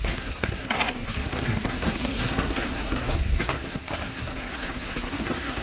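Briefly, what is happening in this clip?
Mountain bike riding fast down a rocky sandstone trail: tyre noise and rattling from the bike with frequent sharp knocks over the rock, and wind rumbling on the microphone.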